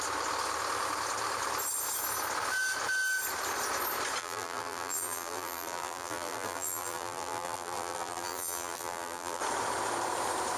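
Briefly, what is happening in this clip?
Small Plymouth narrow-gauge industrial locomotive running steadily as it moves along the track.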